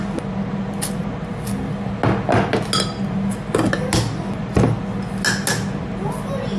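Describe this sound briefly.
Kitchen prep sounds: clinks and knocks of glass jars and a measuring spoon on a countertop as potato starch and rice flour are measured out.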